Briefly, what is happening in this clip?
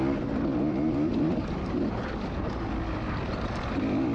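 Husqvarna TE 150 two-stroke enduro motorcycle engine being ridden hard, the revs climbing and dropping over and over with throttle bursts and gear changes. There are a few brief throttle-offs.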